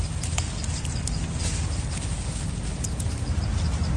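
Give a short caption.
Outdoor forest ambience.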